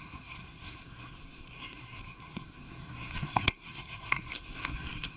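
Skis running downhill through powder snow, with wind rushing over the camera microphone, scattered knocks and one sharp thud a little past three seconds in. The sound cuts off suddenly near the end.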